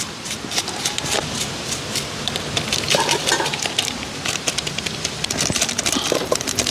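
Hands squeezing and mixing curry-seasoned raw chicken in a metal pot: a run of wet squelches and small clicks, busier near the end.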